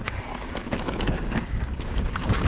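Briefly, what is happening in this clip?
Mountain bike descending a rocky downhill trail: tyres crunching and clattering over loose stones, the bike rattling with many small knocks, and wind buffeting the microphone in a steady low rumble.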